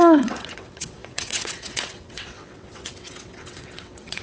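Crinkly lip product packaging being worked open and torn by hand: a long run of irregular crackles and rustles. It opens with a brief hummed 'mm' from the person.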